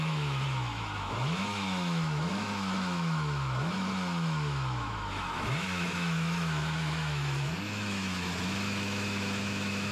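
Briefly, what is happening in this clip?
1994 Kawasaki jet ski's twin-carburettor 750 two-stroke engine starting on a flushing hose.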